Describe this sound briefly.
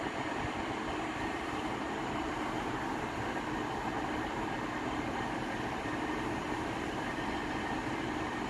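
Class 150 Sprinter diesel multiple unit's underfloor diesel engines running at a steady hum, with no change in pitch or level.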